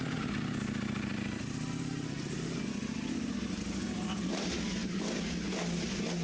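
Ducati Panigale V4 sportbike's V4 engine running at low, steady revs as the bike is ridden slowly at walking pace.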